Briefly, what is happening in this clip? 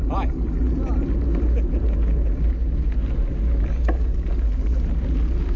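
Steady low rumble of wind on the camera's microphone during a mountain bike ride, with tyre noise and scattered clicks and rattles from the bike over a gravel track.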